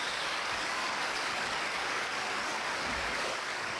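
Audience applauding steadily at the start of a live recording.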